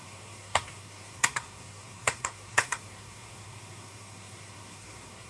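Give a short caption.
Computer keyboard keystrokes.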